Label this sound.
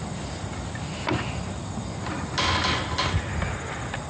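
knock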